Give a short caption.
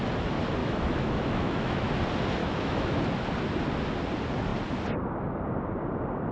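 Whitewater rapids rushing loudly and steadily around a kayak.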